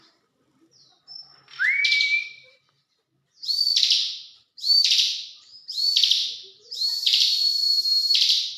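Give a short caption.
A bar-winged prinia (ciblek) calling over and over, about a dozen loud chirping phrases, each a short held whistle that snaps upward.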